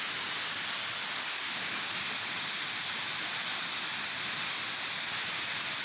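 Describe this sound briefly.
Steady, unbroken rush of water pouring out of a power station's outflow sluice into the sea, churning white water close by.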